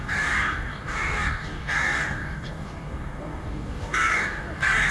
Rue Raymond Bélinguier, Chambéry, France - Corbotière
Corbotière urbaine, nichage de corbeaux freux et perruches de balcon.
10 April 2019, 15:30